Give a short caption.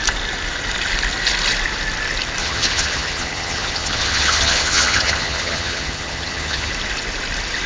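Shallow seawater lapping and trickling over shelly rocks at the shoreline, with small clicks and rustles as a lure's hook is worked out of a sea bass's mouth by hand.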